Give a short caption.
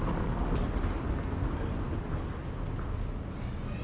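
Outdoor town-street ambience picked up by a walking action camera.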